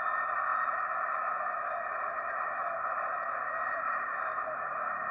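Jet engines of a twin-engine widebody cargo jet running at takeoff power during its runway roll, a steady even rushing noise.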